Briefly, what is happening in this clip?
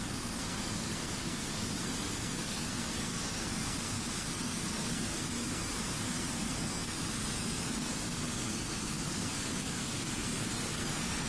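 Steady machinery noise of an automatic spray-coating line running, mostly the rush of the spray booth's exhaust fans, with a low steady hum underneath.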